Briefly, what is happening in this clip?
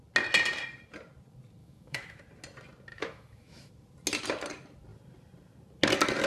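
Plastic toy food and play-kitchen pieces clattering and knocking together in about six short bursts, with quiet gaps between them.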